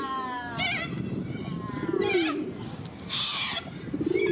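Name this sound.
corella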